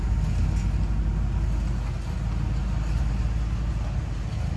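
Low, steady engine rumble of a heavy truck and cars moving slowly past on a steep uphill road.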